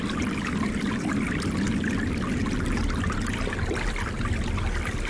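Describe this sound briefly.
Running water of a stream, trickling steadily without a break.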